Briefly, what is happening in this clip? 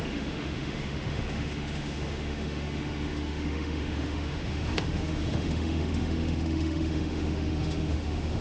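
Car engine and tyre noise heard from inside the cabin while driving on a snow-covered road.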